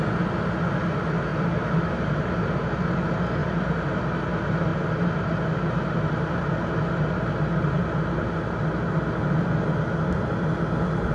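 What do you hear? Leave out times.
Electric kettle heating water toward the boil: a steady rushing noise with a low hum underneath.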